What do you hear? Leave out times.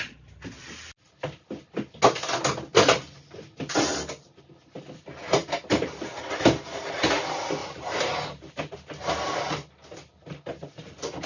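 Things being handled and moved about while a room is rearranged: a run of light knocks and clatters.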